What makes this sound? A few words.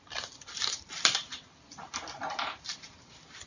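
painting work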